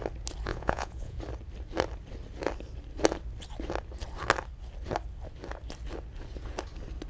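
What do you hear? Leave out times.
Close-miked crunching and chewing of a brittle white chalk-like stick in the mouth.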